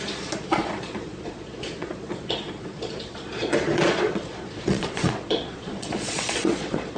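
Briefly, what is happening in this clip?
A lightsaber's retail box and its packing tray being worked open and pulled about by hand: irregular knocks, bumps and scrapes.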